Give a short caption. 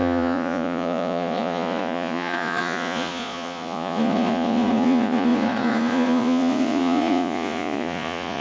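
Sports car and supercar engines accelerating hard, several cars in turn, each engine note climbing in pitch through the gears and dropping back briefly at each upshift.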